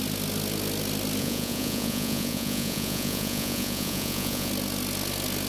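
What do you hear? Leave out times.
Massey Ferguson tractor's diesel engine running steadily at working speed, with the chaff cutter it drives running along with it.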